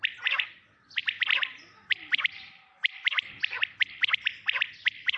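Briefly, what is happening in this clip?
Quail calling: short, sharp, high-pitched calls repeated in quick runs.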